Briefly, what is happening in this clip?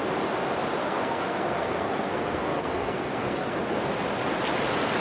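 Steady wash of ocean surf, an even rushing noise without distinct wave breaks, starting abruptly out of silence.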